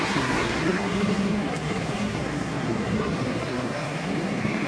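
Steady traffic noise of cars driving along a city street, a continuous rumble with a low hum.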